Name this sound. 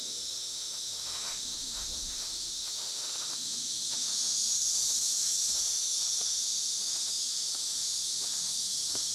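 insects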